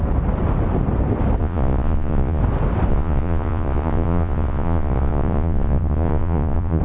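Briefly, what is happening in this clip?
Steady wind rumble on a GoPro's microphone as the vehicle it rides on drives along a road, mixed with the vehicle's road noise.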